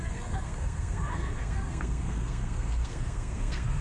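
Steady low outdoor rumble throughout, with faint voices of people nearby.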